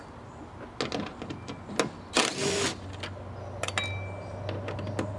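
Cordless driver spinning out grille bolts in two short bursts about three seconds apart, with light clicks and clinks of bolts and tool between.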